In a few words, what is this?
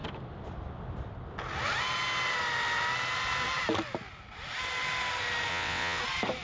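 chainsaw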